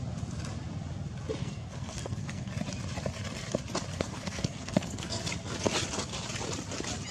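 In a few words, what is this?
leaf rustling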